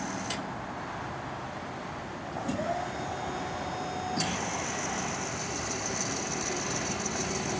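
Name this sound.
truck lift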